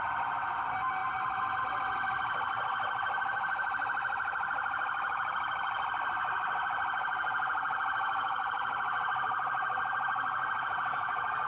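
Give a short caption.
Emergency vehicle sirens.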